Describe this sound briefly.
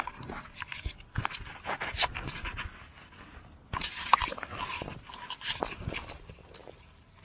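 Close-up rustling and irregular snips and crunches of rice paddy herb stems being cut and gathered by hand, coming in busy spells with short pauses.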